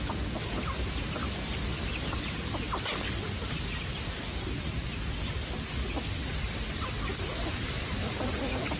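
Chickens, roosters and hens, clucking in short scattered calls as they peck at feed, with one sharp, louder sound about two and a half seconds in.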